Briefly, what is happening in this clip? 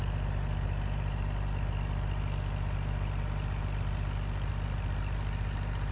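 Kubota L2501 compact tractor's three-cylinder diesel engine running steadily under load while driving its rear-mounted snowblower through deep snow. The sound fades gradually as the tractor moves away.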